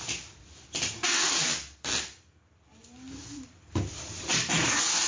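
Packing tape being pulled off the roll in several loud, noisy strips. The longest pulls come about half a second in and again near the end, with a short one in between.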